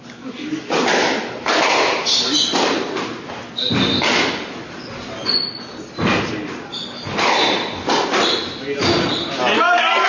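A squash rally: the ball cracking off rackets and thudding against the court walls, about a dozen sharp, echoing hits at an uneven pace. Short high squeaks of shoes on the wooden floor come between the hits.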